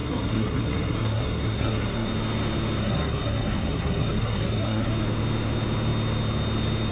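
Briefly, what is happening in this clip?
Small propeller plane's engine droning steadily and loudly, heard from inside the cabin in flight, with rushing wind over it.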